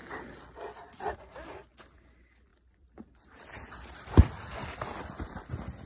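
Large dogs playing with a ball: breathing and scuffling, a quiet gap in the middle, then one sharp thump a little over four seconds in.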